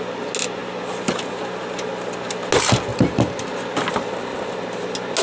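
Hard plastic knocks and clicks from an inkjet printer's housing being handled: a few light clicks, then a quick cluster of sharper knocks about two and a half seconds in, and single clicks near the end.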